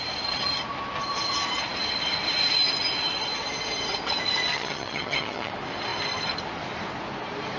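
Train wheels squealing on a curved track: a high steady squeal of about 4,000 hertz, with a lower whine joining for about a second, over continuous rolling noise. The squeal is set off by stick-slip between wheel and rail in the curve.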